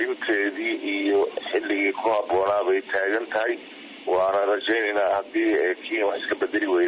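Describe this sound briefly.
Speech only: a single voice narrating a news report, with nothing else to be heard.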